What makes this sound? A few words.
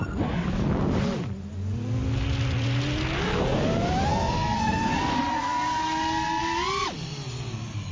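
drone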